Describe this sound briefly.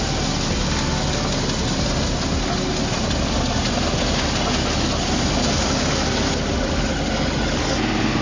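New Holland combine harvester running steadily under load while harvesting rice.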